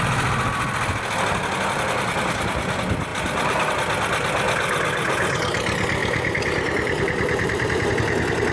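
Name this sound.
diesel locomotive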